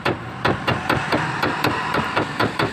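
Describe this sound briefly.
Steel chopper blade striking a steel nail clamped in a bench vise in a hardness test of the edge.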